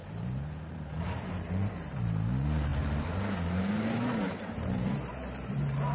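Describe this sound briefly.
Off-road 4x4 engines revving hard in repeated rises and falls as the trucks claw up a steep, rutted dirt climb under load.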